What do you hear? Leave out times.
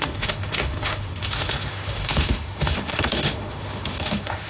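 Herring gull's beak tapping and pecking against a glass skylight as it picks at and tears a sardine: a run of irregular sharp clicks.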